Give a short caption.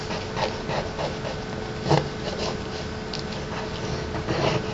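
Short scratching strokes of an ink drawing tool on paper, with a few louder taps and scrapes among them, over a steady faint hum.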